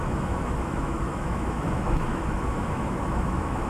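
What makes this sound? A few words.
vehicle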